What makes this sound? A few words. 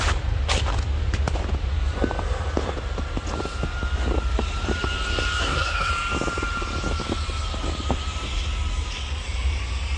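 footsteps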